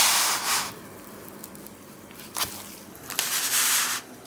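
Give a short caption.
Handling noise from the open aluminium laptop being slid and turned around on a foam pad.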